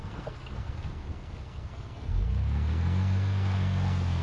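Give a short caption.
Four-wheel-drive car driving along a muddy, rutted dirt track.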